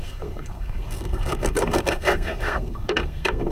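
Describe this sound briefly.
Open-boat ambience: a steady low rumble of wind and water against a small fishing boat's hull. A few sharp knocks and clicks come through it.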